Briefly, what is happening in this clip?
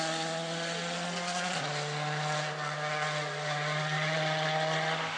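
Rally cars at full throttle passing on a special stage, engines revving hard through the gears. Each run of rising pitch breaks off and drops as the next gear goes in, several times over, as one car after another goes by.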